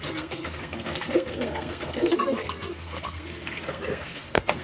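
Domestic pigeons cooing in low warbling calls, with many short high chirps over them. There are a couple of sharp clicks about four and a half seconds in.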